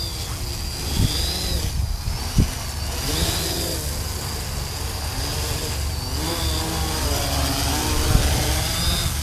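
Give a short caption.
Quadcopter's four SunnySky 2212 980kv brushless motors spinning 10-inch (1045) plastic props, buzzing like a horde of bees, their pitch rising and falling as the craft manoeuvres, over a low rumble and a few short knocks.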